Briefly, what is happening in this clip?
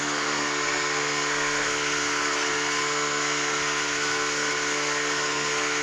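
Small motorboat's engine running steadily at cruising speed, with water rushing along the hull and wind.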